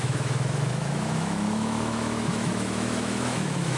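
An engine running with a steady hum, its pitch rising about one and a half seconds in and sinking back near the end, over the even rush of flowing river water.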